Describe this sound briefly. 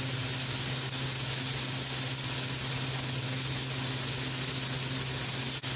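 Chicken pieces sizzling as they fry in a pan, turned and stirred with a metal fork.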